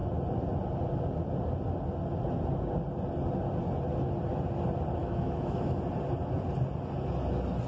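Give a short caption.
Steady drone of a truck's engine and road noise heard inside the cab while cruising on the highway.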